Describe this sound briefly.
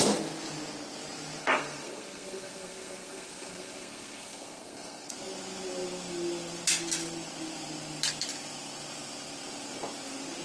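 Sledgehammer blows on an old Samsung mobile phone lying on a hard floor.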